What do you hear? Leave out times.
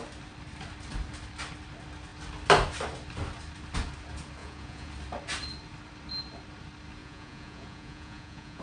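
Whirlpool WFO3P33DLXUK dishwasher running its 65 °C main wash.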